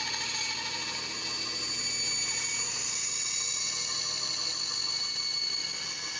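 Porter-Cable 13.625-inch floor bandsaw running steadily, its carbide-tooth blade cutting through an old wooden stick, with a high whine over a steady hiss.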